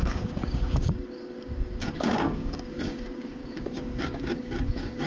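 Crackling sparks where the electrolysis power lead makes and breaks contact with rusty steel tractor sheet metal in the tank: short irregular clicks, with a louder crackle about two seconds in, over a faint steady hum.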